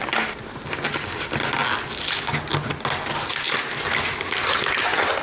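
Plastic blister packaging being pried and pulled off its cardboard backing card by hand, crackling and crinkling with many sharp clicks.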